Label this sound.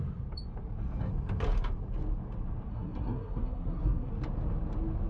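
truck engine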